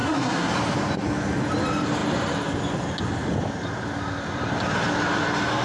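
Engine and road noise heard from inside a moving vehicle: a steady drone with a low, even hum that eases slightly about two-thirds of the way through.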